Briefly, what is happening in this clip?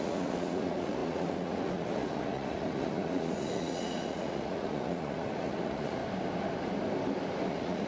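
PKP class EP08 electric locomotive pulling a passenger train away from an underground platform.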